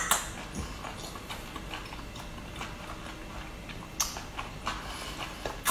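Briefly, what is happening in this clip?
Close-miked eating: a long, wide starch noodle sheet (lapi) dipped in chili oil being slurped in and chewed.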